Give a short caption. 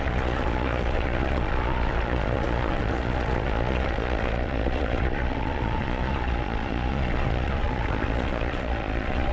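Talaria Sting electric dirt bike pulling away and riding a gravel track. Its motor whine rises and falls with speed over a heavy rumble of wind and gravel under the tyres.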